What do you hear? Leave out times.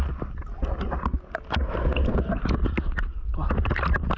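Water sloshing and gurgling around a camera as it goes under the surface and comes back up, with many sharp knocks and clicks from handling in the water.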